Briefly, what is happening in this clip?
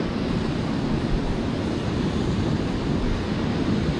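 Steady, even rush of water pouring out of a dam spillway into the pool below.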